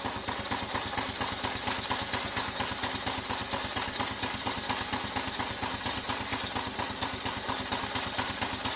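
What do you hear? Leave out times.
Large live-steam model showman's traction engine running while standing still, its steam engine beating at a fast, even rhythm.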